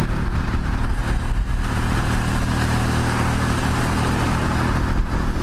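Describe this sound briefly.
Motorcycle engine running steadily at road speed, heard from the bike itself, with rushing air and road noise over it.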